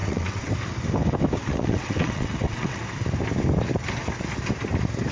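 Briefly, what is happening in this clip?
Motorcycle engine running while the bike is ridden along a road, a steady rumble heard from on the motorcycle.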